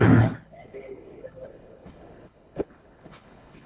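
A man coughs once, a short sharp burst, followed by faint low murmuring and a few light clicks.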